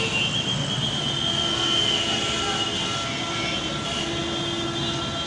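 Steady loud rumble of a heavy vehicle running close by, with a steady high whine over it.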